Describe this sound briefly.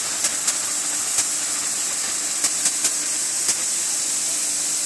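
PP/PE film pelletizing line with a 100 mm screw extruder running: a loud, steady machine noise with a high hiss and a low hum.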